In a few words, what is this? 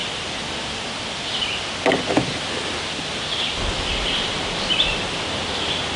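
outdoor ambience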